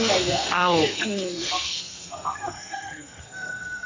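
A person's voice speaking briefly, with a loud high-pitched vocal sound about a second in. Then a quieter background with a faint thin whistle-like tone near the end.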